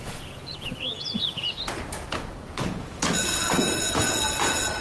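Electric school bell ringing steadily for about two seconds, starting and stopping abruptly past the middle. Before it, a few short bird chirps and some scattered knocks.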